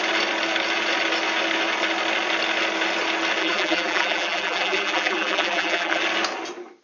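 Metal lathe running under power during single-point thread cutting, its motor and change gears driving the lead screw with a steady hum and whine. It is switched off about six seconds in and spins down, then a short click follows near the end.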